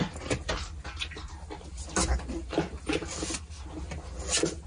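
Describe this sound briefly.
A litter of Jindo puppies moving about in a cardboard box: many small scratches and patters of paws on the cardboard, with faint puppy sounds in among them.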